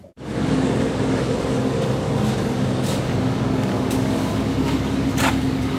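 A steady low mechanical hum with several held tones, with a few short clicks or knocks, one about three seconds in and another about five and a half seconds in.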